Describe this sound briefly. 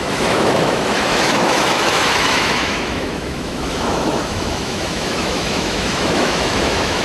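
Underwater water noise picked up by a diver's camera.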